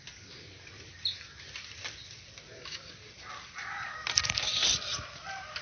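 A rooster crows once, a held call of about a second and a half starting a little before the fourth second, with some rustling and clicks at the same time; before it, only faint clicks and rustles.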